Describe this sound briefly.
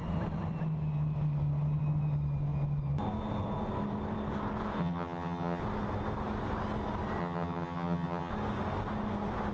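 Speedboat's 496 big-block V8 running at high speed, a steady engine drone over the rush of wind and water.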